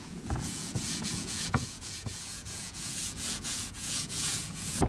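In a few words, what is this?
cloth rubbing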